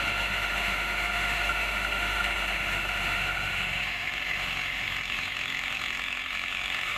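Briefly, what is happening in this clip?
Belarus tractor's diesel engine running steadily, driving a wheat thresher with a constant mechanical hum.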